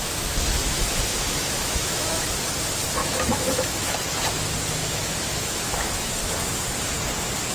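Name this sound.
crow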